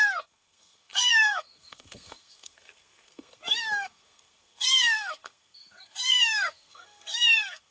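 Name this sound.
kitten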